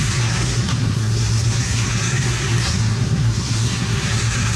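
A steady, loud low rumble with a constant hum, with two faint clicks about one and three seconds in.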